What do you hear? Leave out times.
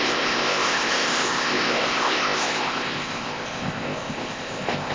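JNR 80-series electric train, motor car MoHa 80342, running along the line: a steady rush of running noise with the clickety-clack of wheels over rail joints.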